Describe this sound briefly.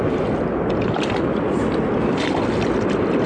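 Steady rush of wind and river water around a small fishing boat.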